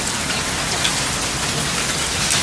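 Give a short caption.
Steady rain falling.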